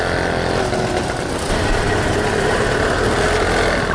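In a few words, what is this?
engine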